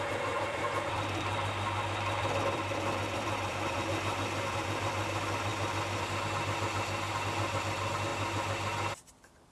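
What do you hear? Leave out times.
A Halifax 524 metal lathe starting up and running.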